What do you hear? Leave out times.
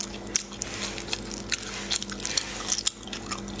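Close-miked eating of sauce-braised snails and potato: wet chewing, lip smacks and many small mouth clicks, with three longer wet, slurpy stretches, over a steady low hum.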